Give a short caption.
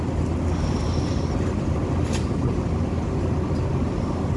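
Inside a Tobu Skytree Line commuter train as it pulls away from a station: a steady low rumble of the car.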